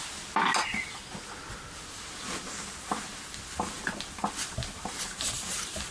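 Hard plastic housing of an Eta Neptun vacuum cleaner being handled as its top cover is worked loose: one sharp knock under half a second in, then scattered light clicks and scrapes.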